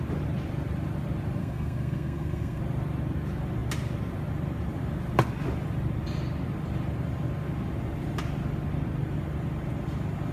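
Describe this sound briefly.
A steady low workshop hum, with a handful of sharp clicks and taps of small hand tools against an LED display module, a couple of them in quick pairs.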